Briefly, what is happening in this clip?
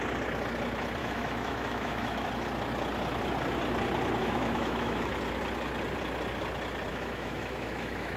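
International dump truck's diesel engine idling steadily, swelling slightly in loudness a few times.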